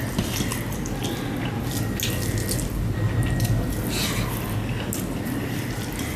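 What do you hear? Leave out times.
Wet squishing and ticking of a bare hand mixing rice with fish curry and greens on a steel plate, with irregular small clicks throughout.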